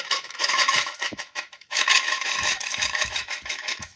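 Coins rattling and clinking inside a money box as it is shaken: two long spells of jangling with a short break just before two seconds in, loud enough to hurt the ears.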